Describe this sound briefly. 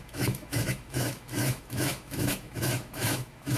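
Fine-grit sanding sponge rubbed back and forth along the edge of a wooden artboard, sanding the overhanging paper flush with the board.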